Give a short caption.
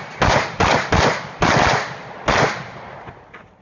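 A 9mm major open-division race pistol firing rapid strings, mostly quick pairs of shots.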